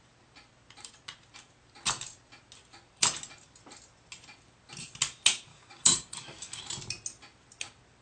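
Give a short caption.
Irregular clicks, taps and small rattles of a small screwdriver and the plastic housing of a car FM transmitter as it is handled and taken apart, with a faint, steady ticking behind.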